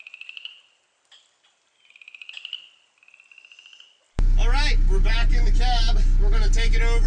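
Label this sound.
frog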